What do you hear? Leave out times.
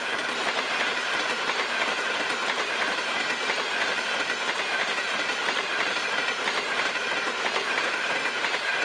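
Passenger train coaches rolling past at speed.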